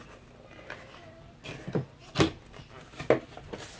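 Thin cardboard panels cut from cereal boxes being handled and set down on a table, with light rustling and a few short taps. The loudest tap comes a little past halfway, and another follows just under a second later.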